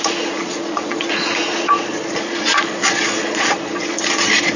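Wooden spoon stirring a thick melted chocolate mixture in a stainless steel pot: soft scraping and swishing with a few light knocks of the spoon against the pot. A faint steady hum lies underneath.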